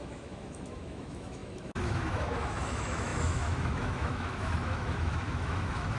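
Airport terminal background noise, mostly a steady low rumble with a faint hubbub of people. It changes level abruptly twice at cuts and is loudest, with the deepest rumble, once the shot is on the moving walkway.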